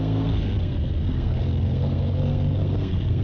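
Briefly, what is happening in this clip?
Motorcycle engine recorded on the bike, pulling hard between bends: its pitch rises again and again, broken by short drops at each gear change.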